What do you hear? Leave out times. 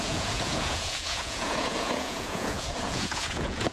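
Wind rushing over the action camera's microphone as a snowboard slides down a groomed piste, its base and edges scraping over packed, chopped-up snow.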